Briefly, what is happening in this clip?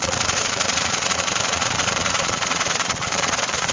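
Hand saw cutting through a tree branch with steady back-and-forth strokes.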